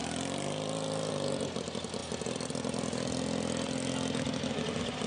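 Dnepr MT16 sidecar motorcycle's flat-twin boxer engine pulling away. Its pitch rises and falls about a second in, then holds steady as the bike moves off.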